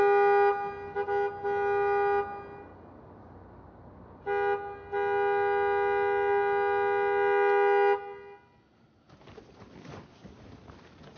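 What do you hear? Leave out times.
Car horn honking: a long blast broken into a few short toots.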